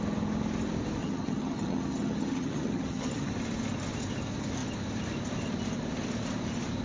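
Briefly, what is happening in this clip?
A 1972 Ford Bronco's engine running under load while driving on a dirt off-road course, its pitch rising and falling with the throttle, over a steady noise of tyres and wind.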